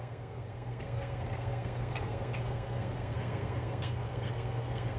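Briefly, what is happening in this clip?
A machine's steady low hum, with scattered light clicks, taps and flutters of pet macaws moving about their perches and flapping their wings in a steel water bowl as they bathe.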